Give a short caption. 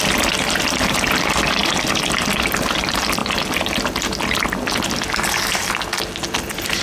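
Chicken simmering in sauce in a nonstick pan, bubbling and sizzling.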